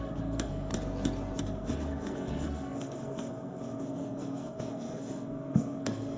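Kitchen knife cutting and scraping through a mound of floured pierogi dough on a countertop: a run of soft, short scraping strokes, about two to three a second, with a sharper knock of the blade on the counter near the end.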